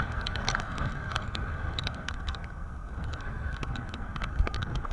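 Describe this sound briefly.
A boat's engine drones steadily while wind buffets the microphone and spray and raindrops tick against the camera.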